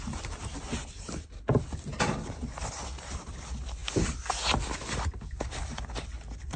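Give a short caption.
Paper sleeves of old 78 rpm gramophone records rustling and sliding against each other as a stack is leafed through.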